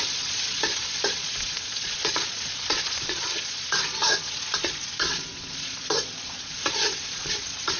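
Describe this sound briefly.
Sliced ginger and minced aromatics sizzling in hot oil in a wok, with a metal wok spatula scraping and clicking against the pan as they are stirred.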